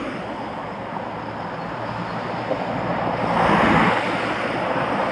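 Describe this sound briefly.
Wind rushing over the microphone of a camera mounted on a moving vehicle, with steady road and engine noise underneath.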